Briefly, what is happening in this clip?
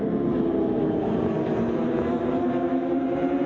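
Racing sportbike engines held at high revs, their pitch rising and falling as the bikes pass.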